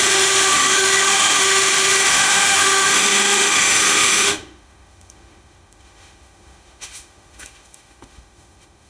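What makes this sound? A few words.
electric winch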